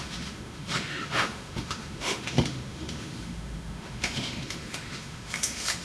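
A trading card being handled and slid into a clear plastic sleeve: faint scattered rustles and light clicks of plastic and card.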